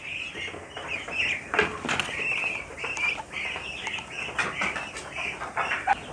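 Young Muscovy ducks peeping: many short, high chirps in quick succession, with a few sharp clicks.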